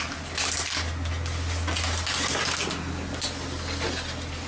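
Paper food wrapper crinkling and rustling in several short bursts as it is handled and pulled from under a plate of food.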